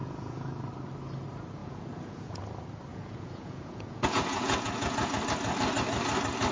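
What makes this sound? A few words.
boat engine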